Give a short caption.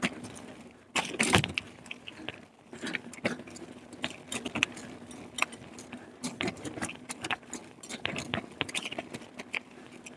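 Carrera Hellcat mountain bike rattling and clattering over a rough trail: an irregular stream of clicks and knocks from the bike's parts.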